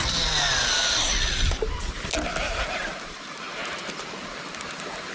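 Baitcasting reel spool whirring as a lure is cast, its whine falling in pitch as the spool slows, followed by a sharp click as the reel is engaged for the retrieve. After that, only faint low sound.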